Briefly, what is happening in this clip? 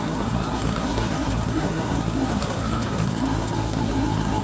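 Bulldozer engine running loud and steady while the machine crawls down a muddy trail, its engine note changing several times along the way.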